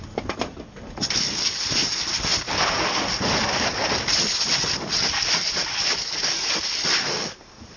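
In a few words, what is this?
fire hose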